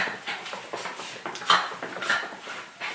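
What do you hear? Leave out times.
Boston terrier panting in quick, short, irregular breaths as it jumps and tugs at a toy.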